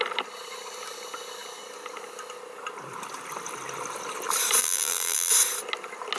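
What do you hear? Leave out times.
Scuba diver breathing through a regulator underwater.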